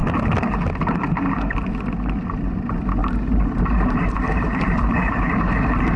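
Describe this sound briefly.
Mountain bike ride heard through a bike-mounted action camera: a steady loud rush of wind buffeting the microphone, with continual clicks and rattles from the bike and camera mount jolting over the bumpy dirt trail.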